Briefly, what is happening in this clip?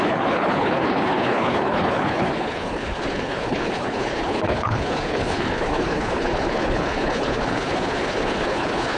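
Steady rushing of running water.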